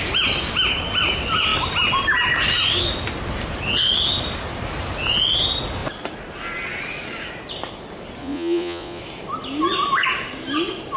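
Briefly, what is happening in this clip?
Forest birds singing and calling: quick runs of short, high chirps, with a lower call repeated over and over in series.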